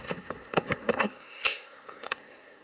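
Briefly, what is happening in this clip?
Clicks, rattles and knocks of a glass terrarium's metal screen lid being handled and opened.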